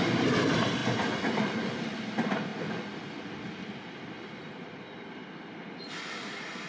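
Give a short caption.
A train passing close by.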